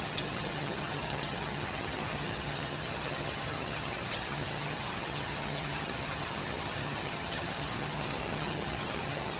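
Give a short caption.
Heavy rain falling steadily.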